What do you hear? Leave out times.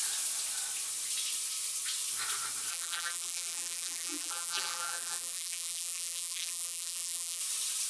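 Shower water running in a steady hiss.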